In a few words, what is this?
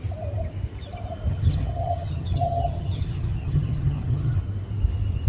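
fowl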